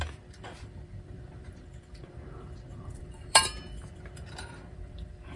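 One sharp clink with a brief ring a little past halfway, as a small hard object is set down on the work table, after a faint knock near the start. Otherwise quiet room tone.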